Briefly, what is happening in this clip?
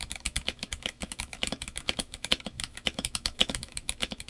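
Fast, continuous typing on a Royal Kludge M75 gasket-mount keyboard with stock, unlubed RK Red linear switches in a polycarbonate plate and doubleshot Cherry-profile keycaps: a dense stream of keystroke clacks. The switches are quite pingy, though the ping is held back somewhat, which the owner puts down to the PC plate, leaving the sound a little muted.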